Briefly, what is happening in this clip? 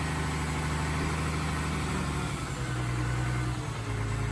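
Heavy diesel engine of earthmoving machinery running steadily under load.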